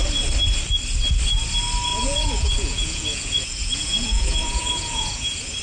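Night cries of the Sri Lankan devil bird (ulama): two drawn-out arching calls about a second long each, roughly two and a half seconds apart, over a steady high ringing of night insects.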